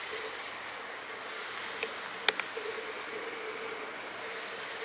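FURminator deshedding tool drawn through a short-haired cat's coat: scratchy brushing strokes, each lasting about a second, two of them standing out, with one small sharp click midway.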